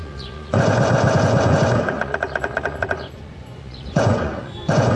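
Recorded machine-gun fire played loudly through a portable loudspeaker. A sustained burst starts about a second in, then comes a run of separate shots, a short burst, and heavy fire again near the end.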